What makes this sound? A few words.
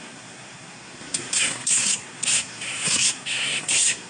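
leaf rustling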